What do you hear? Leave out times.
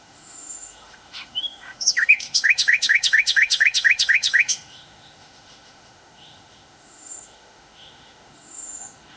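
A songbird singing loud phrases of rapidly repeated notes.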